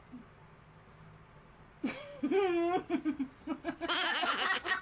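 A high, gliding squeal about two seconds in, then loud, rapid laughter that builds toward the end.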